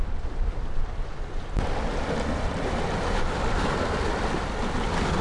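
Choppy lake waves splashing in a strong wind, with heavy wind buffeting on the microphone. About one and a half seconds in, the sound changes abruptly and the splashing of the waves comes up louder.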